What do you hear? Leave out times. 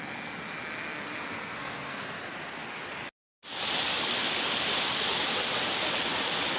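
Water rushing steadily over a rocky waterfall, a loud, even hiss.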